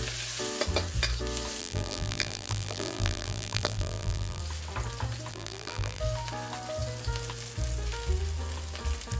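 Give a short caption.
Minced garlic and chopped onion sizzling as they sauté in a hot wok, with a metal wok spatula scraping and stirring against the pan in frequent short strokes.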